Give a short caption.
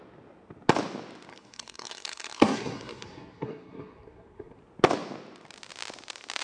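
Asian Sensation consumer firework cake firing shot after shot.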